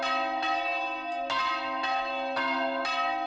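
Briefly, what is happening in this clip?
Church bells swung full circle by hand, clanging in a rapid, even run of strokes with their ringing hum sustained underneath.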